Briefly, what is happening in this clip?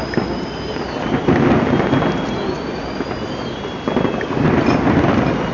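A large fireworks display: loud, continuous rumbling booms of shells bursting, rolling like thunder, with a crackling wash over them and a few faint whistles.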